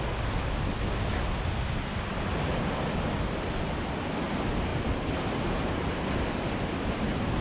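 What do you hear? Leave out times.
Sea surf breaking along a pebble shore and washing against a breakwater of concrete tetrapods: a steady, unbroken rush of white water.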